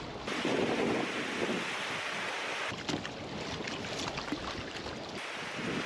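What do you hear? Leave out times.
Small waves breaking and washing up a sandy beach, with wind on the microphone, alternating with water splashing around a kayak and its paddle out on choppy water. The sound switches abruptly between the two a few times.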